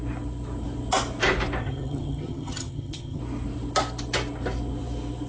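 Glass canning jars clinking and knocking against each other and the pot as they are picked up and set into a pressure canner: a couple of sharp knocks about a second in and a few more around four seconds in, over a faint steady hum.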